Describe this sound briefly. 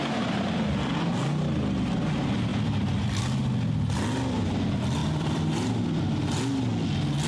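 Rock bouncer buggy's engine revving hard, its pitch rising and falling over and over as the driver works the throttle climbing a steep dirt hill, with sharp knocks and clatter mixed in.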